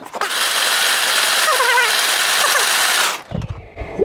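Loose LEGO pieces rattling against each other and the plastic walls of a stack of 3D-printed sorting trays as the stack is shaken to sift the small pieces down through the screens. The rattle runs steadily for about three seconds and stops shortly before the end.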